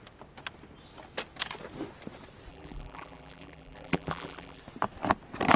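Footsteps on asphalt, irregular steps and scuffs, with a cluster of louder knocks and bumps near the end.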